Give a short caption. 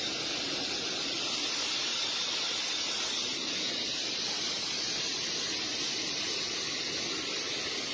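Steady loud noise of a C-17 military transport jet's turbofan engines and rushing air, heard from on the outside of the aircraft as it moves along the runway, with a faint high whine.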